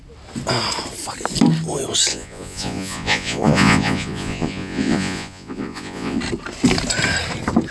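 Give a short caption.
Irregular knocks and clatter of oars and gear aboard a wooden Mirror dinghy.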